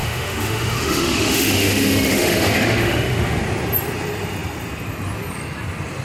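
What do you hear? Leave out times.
Street traffic: car engines and tyres running past close by.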